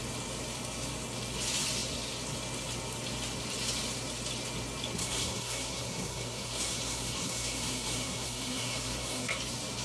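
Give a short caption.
Food sizzling in a frying pan, a steady hiss under a low hum, with a few light knocks and clinks from work at the counter.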